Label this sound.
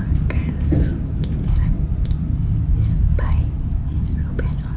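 room hum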